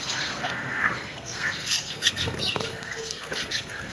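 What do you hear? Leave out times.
Budgerigars chattering and warbling without a break: a dense stream of short chirps and squeaks.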